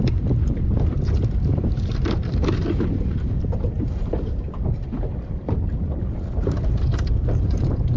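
Wind rumbling on the microphone, under repeated clicks and knocks of a knife chopping bait fish on a cutting board.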